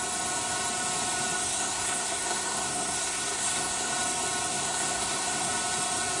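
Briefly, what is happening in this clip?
Vintage Karger manual lathe running at about 1000 RPM during a boring cut, its drive giving a steady chord of whining tones. Over it, compressed air hisses continuously as it is blown into the spindle bore to clear chips.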